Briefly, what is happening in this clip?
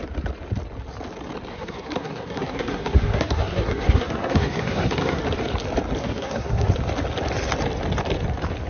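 Radio-controlled 4x4 crawler's tyres crunching over loose gravel and rubble, with many small stone clicks and clatters.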